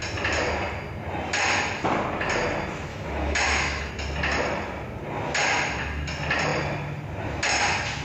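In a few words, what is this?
cable machine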